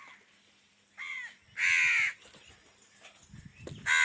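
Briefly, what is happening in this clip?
A flock of house crows cawing in short, repeated calls as they crowd around a bowl of food.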